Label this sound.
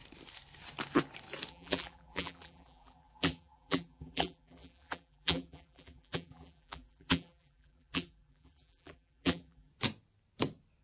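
slime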